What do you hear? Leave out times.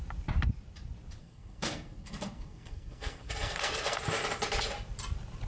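Handling noise: several sharp clicks and knocks.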